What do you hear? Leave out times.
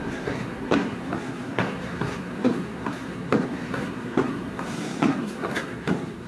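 Jumping jacks.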